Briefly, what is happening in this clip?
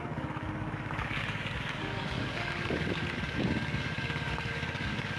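Motorcycle engine running at a steady pace while riding over a rough gravel dirt track, with a few small knocks from the bumpy ground.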